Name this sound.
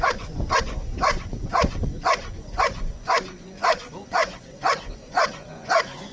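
dog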